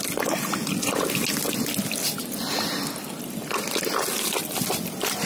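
Muddy water sloshing and squelching as a hand gropes through a shallow mud hole among catfish, with irregular wet slaps and splashes, several sharper ones in the second half.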